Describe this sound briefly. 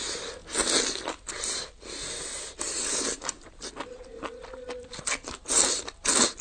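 Close-miked eating sounds: a person slurping noodles from a spicy soup and chewing, in repeated short bursts.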